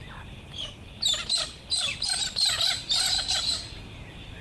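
Birds chirping: a few faint calls, then a flurry of short, high chirps in the middle that fades away near the end.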